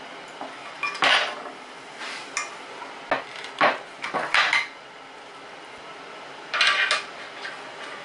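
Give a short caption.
Metal clinks and clatter of a blade change on a Bosch circular saw: arbor washers, nut and blade knocking against the saw's metal guard and base, in many short separate strikes.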